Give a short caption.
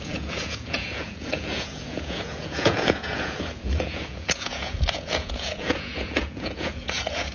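Thick, feathery freezer frost crunching and scraping as a gloved hand scoops, squeezes and sifts it. The crisp crunches come in irregular bursts.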